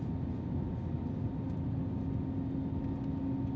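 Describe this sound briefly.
Cabin noise inside an Airbus A321neo on approach with flaps extended: a steady drone of its CFM LEAP-1A engines and the airflow.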